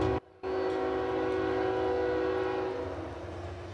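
Freight locomotive's air horn sounding a chord as the train approaches: a short blast, a brief break, then a longer blast that fades away about three seconds in.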